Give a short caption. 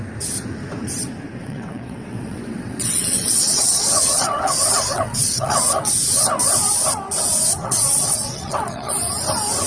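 Paint spray gun hissing as paint is sprayed onto roof tiles.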